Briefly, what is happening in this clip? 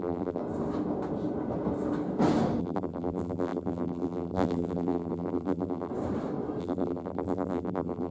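Sakamoto Cable funicular car running downhill on its rails, heard from inside the front cab.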